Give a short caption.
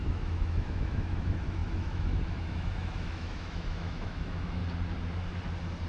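Diesel engine of a Cat 735 articulated dump truck running steadily under load.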